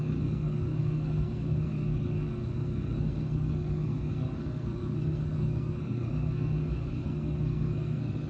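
Steady low background hum with faint hiss, even in level throughout; no pencil taps or other distinct events stand out.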